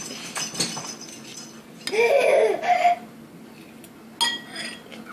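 Light clinking and rattling of plastic balls in a toddler's ball-drop toy tower, with a short high-pitched vocal sound from the toddler about two seconds in and a sharp clink with a brief ring nearly four and a half seconds in.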